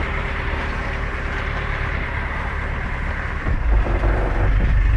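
Sailboat's inboard engine running at idle with a steady low hum. A little over three seconds in, the low rumble grows louder.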